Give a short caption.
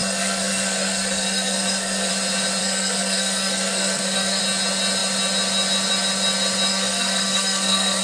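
CNC woodturning lathe running, its high-speed saw-blade tool (set to 18000 rpm) cutting along a thin wooden pool cue blank turning at 700 rpm. The sound is a steady machine whine of several held tones over an even hiss, without let-up.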